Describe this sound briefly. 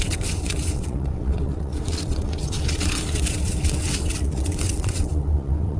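Siberian chipmunk chewing and nibbling tissue paper held in its mouth.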